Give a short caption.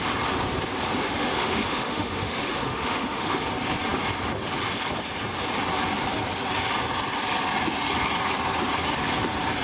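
Steam locomotive running along the line, heard from its footplate: a steady, continuous running noise of the engine and the wheels on the rails.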